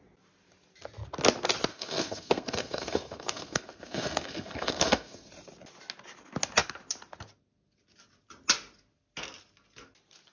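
A paper sleeve rustling as it is slid off a plastic bento box, with thin plastic crackling. Then a clear plastic lid crinkles and clicks as it is pried off the tray.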